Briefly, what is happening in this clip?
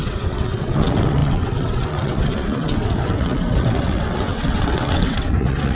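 Automatic car wash heard from inside the car: water jets spraying over the windscreen and bodywork and rotating wash brushes sweeping across the glass, a steady dense rush that shifts in tone a few times as the wash moves through its stages.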